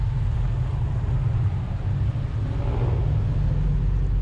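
Steady low rumble of wind buffeting the microphone and motorcycle running noise while riding along a street.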